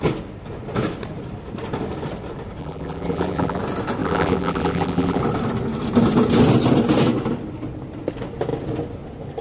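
Hand cart's wheels rattling over brick paving, growing louder as it is pushed close past and falling away about seven and a half seconds in.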